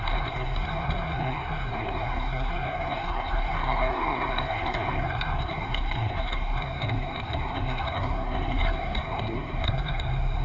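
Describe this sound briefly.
Ferrari 458 Challenge's V8 engine heard from inside the cabin, running at low revs over a steady rumble and hiss.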